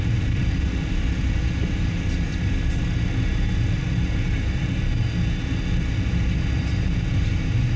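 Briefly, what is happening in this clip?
Cockpit noise of a Cessna Citation V jet taxiing: the steady whine of its turbofan engines over a low rumble.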